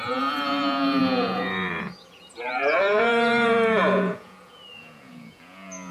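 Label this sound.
hoofed animal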